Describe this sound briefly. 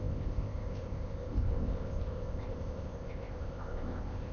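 Interior noise of a Mercedes-Benz OH 1626 coach cruising on the highway: a steady low rumble from the rear-mounted diesel engine and tyres, with a faint steady whine over it.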